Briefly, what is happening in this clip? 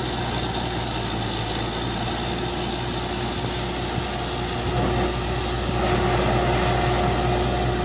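Borewell drilling rig's engine and machinery running steadily.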